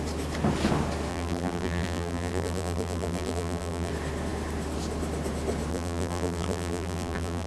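Pencil scratching on paper in short back-and-forth shading strokes, faint, over a steady low hum.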